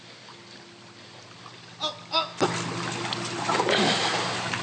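Water splashing and sloshing in a swimming pool with people's voices, after two short calls and a sharp click a little past halfway; from the click on, the background is louder and steady.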